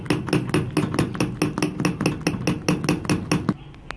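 Maash dal batter being beaten in a bowl to mix in baking soda: rapid, even knocking of about five strokes a second. It stops shortly before the end, with one more knock after it.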